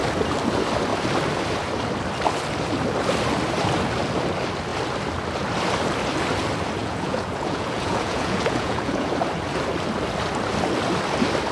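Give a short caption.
Water rushing and splashing along a sailboat's hull as it sails, a steady wash with wind buffeting the microphone.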